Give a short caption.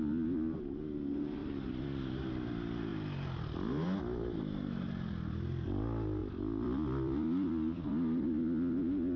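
Motocross dirt bike engine ridden hard around a track, revving up and dropping back again and again as the rider accelerates, shifts and rolls off for jumps and corners.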